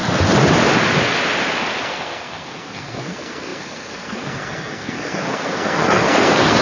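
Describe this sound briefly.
Sea waves washing onto the shore.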